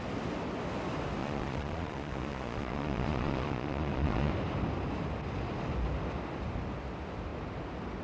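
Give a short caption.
Heavy surf surging and breaking against rock in a narrow sea channel, a continuous churning rush with wind buffeting the microphone.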